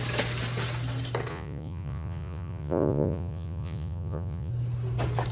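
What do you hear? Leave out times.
Metal tongs and a knife clinking and scraping against a plate and a plastic cutting board while a rack of smoked pork ribs is moved and sliced, in scattered clicks over a steady low hum.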